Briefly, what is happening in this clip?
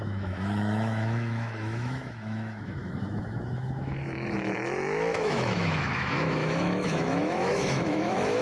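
Cars drifting.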